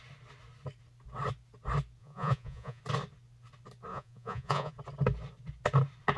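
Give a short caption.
Floor tile being scored with a utility knife along a square.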